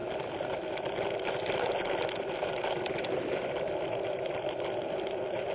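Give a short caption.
Mountain bike rolling along a dirt trail: a steady mechanical buzz runs throughout.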